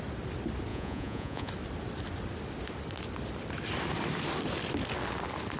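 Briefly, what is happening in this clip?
Hands squeezing and crumbling a mix of gym chalk, cornstarch and chalk chunks in a bowl.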